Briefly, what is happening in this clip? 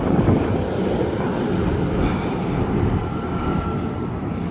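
Articulated city bus driving past and pulling away, its engine and tyre noise slowly fading.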